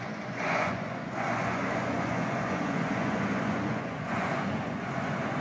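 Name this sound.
truck engine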